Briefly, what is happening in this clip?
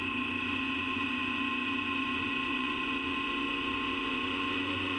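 Motorcycle engine running steadily while riding along a road.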